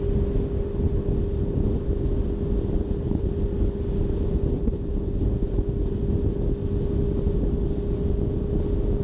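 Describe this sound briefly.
Steady wind noise on a hood-mounted GoPro and road noise from an Audi R8 cruising at freeway speed, with a constant drone underneath at an unchanging pitch.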